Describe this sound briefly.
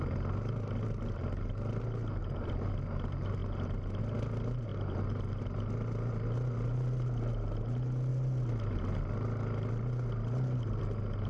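Off-road vehicle engine running under load on a rocky climb, its revs rising and falling over and over as the throttle is worked.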